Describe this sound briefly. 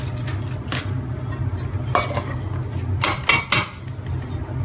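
Spoon stirring a dry mix of diced onion, herbs and spices in a stainless steel bowl, with sharp clinks of the spoon against the bowl.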